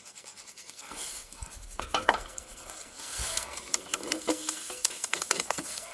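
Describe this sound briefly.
Round steel flour sieves shaken over metal basins to sift ragi flour.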